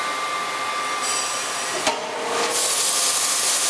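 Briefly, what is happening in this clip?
Power forging hammer striking a red-hot workpiece in its dies.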